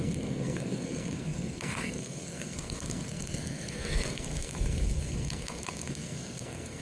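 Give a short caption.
Food cooking over a Yoler twig-burning wood stove.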